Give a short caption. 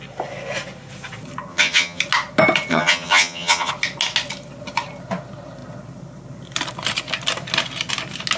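Clicks, knocks and scraping of a plastic food chopper and a glass bowl being handled.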